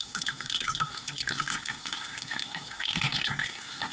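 Water drops falling into water: an irregular patter of small plinks and splashes, busiest about three seconds in.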